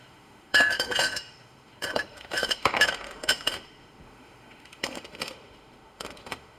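Ice cubes poured from a scoop into tall drinking glasses, clinking and rattling against the glass in several short bursts.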